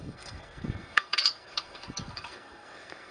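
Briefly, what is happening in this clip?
Wheel nuts being spun onto the wheel studs by hand: scattered metallic clicks and clinks.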